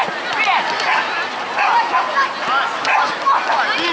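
Young boys shouting and calling to one another during play, several high voices overlapping in short yells.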